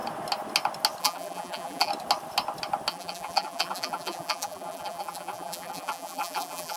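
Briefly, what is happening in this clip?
Milling machine spindle running with a 3 mm carbide end mill cutting a hole into a metal part.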